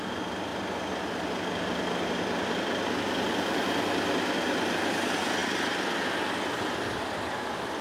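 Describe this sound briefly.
Heavy truck and multi-axle low-loader trailer rolling past close by.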